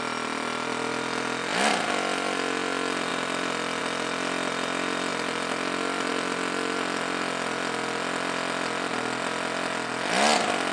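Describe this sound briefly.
Toyan FS-L200 inline two-cylinder four-stroke glow model engine running steadily at idle.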